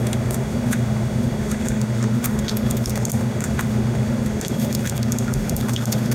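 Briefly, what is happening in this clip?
Young fox squirrel chewing a piece of fruit held in its paws: soft, quick, irregular clicks and nibbles, over a steady low hum.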